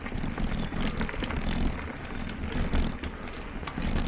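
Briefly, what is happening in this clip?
Mountain bike rolling along a dirt forest singletrack.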